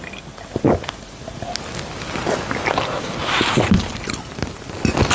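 A man drinking water from a glass: faint swallows and small mouth clicks, spread out and irregular.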